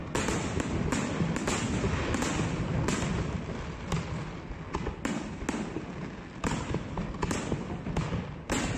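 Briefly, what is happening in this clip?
Fireworks display: a dense, continuous barrage of aerial shell bursts, many bangs following close on one another without a break.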